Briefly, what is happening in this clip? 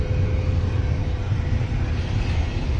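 Intermodal freight train climbing a mountain grade.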